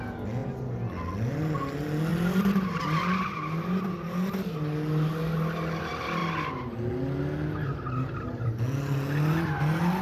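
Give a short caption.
A car engine revving up and down over and over as the car spins donuts, its tyres squealing and smoking against the pavement.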